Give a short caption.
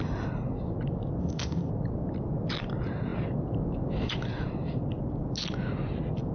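Close-microphone ASMR kissing sounds.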